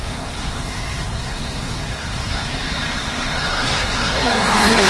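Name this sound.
drone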